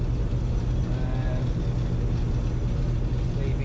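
Combine harvester running steadily, heard from inside its cab: a constant low drone of the engine and machinery.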